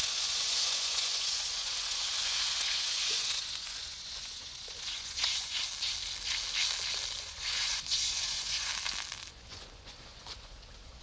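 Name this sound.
sizzling food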